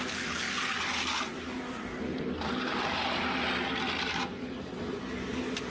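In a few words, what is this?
concrete float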